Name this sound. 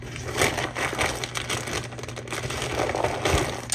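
plastic bag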